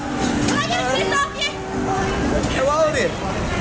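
Voices talking close to the microphone over busy city street noise with traffic, cutting in suddenly from silence.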